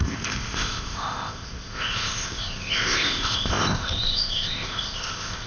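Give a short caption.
Woodland birds chirping and singing faintly, with a few sharp clicks or snaps.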